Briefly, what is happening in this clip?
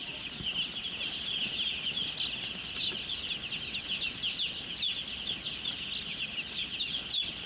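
A large flock of young chicks peeping together.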